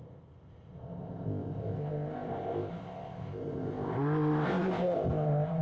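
Ford Focus RS Mk3's 2.3-litre EcoBoost turbocharged four-cylinder through an aftermarket cat-back exhaust, accelerating past. The revs climb, drop once about three seconds in as at a gear change, then climb again and are loudest as the car goes by, falling slightly as it pulls away.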